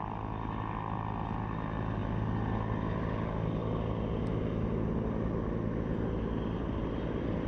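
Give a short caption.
US Park Police helicopter running low over the river in a search, a steady rotor beat with a whine of engine tones.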